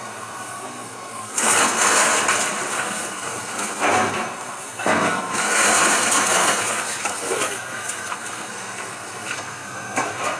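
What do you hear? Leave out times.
Excavator demolishing a wood-frame house: crunching and crashing of splintering wood and falling debris in several bursts.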